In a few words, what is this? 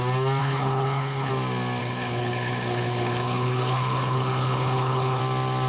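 brush cutter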